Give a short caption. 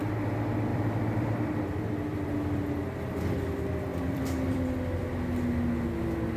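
Renault Citybus 12M diesel bus heard from inside the passenger cabin: the engine and drivetrain whine glides in pitch.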